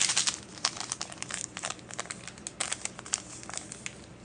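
Foil wine-yeast sachet crinkling and rustling as it is worked at by hand to open it: a dense run of crackles in the first second, then scattered crinkles that thin out toward the end.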